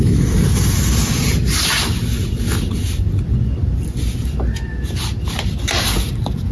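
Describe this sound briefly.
Stiff kraft-paper pattern pieces rustling and sliding as they are rubbed flat over latigo leather on a workbench. A few sharp knocks come as things are set down on the bench.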